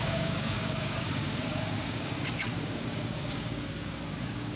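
Steady low rumble of a motor vehicle engine, slowly fading, with a few faint short clicks, the clearest about two seconds in.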